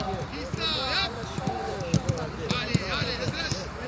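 Footballs being kicked and thudding on a grass pitch during a training drill, several dull knocks a second or so apart, under a steady mix of players' voices calling out.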